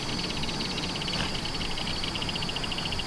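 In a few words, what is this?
insects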